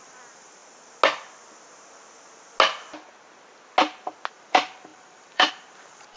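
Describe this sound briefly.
Hard wooden knocks, a stick striking a frame of thin wooden poles.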